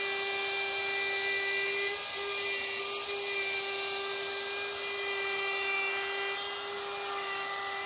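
DeWalt 2¼ HP router running at a steady high whine while its bit cuts a bowtie-shaped inlay recess into a pine board, guided by a plywood template jig.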